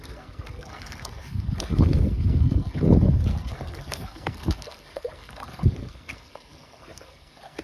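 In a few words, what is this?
wind noise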